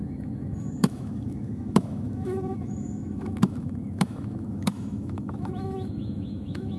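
Steady drone of insects buzzing in swamp forest, broken by five sharp knocks spread over a few seconds that stand out as the loudest sounds. A few short high chirps sound over it.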